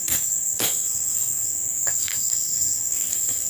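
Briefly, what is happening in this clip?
A steady high drone of insects.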